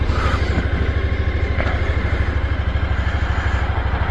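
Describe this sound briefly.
Motorcycle engine at a steady low idle.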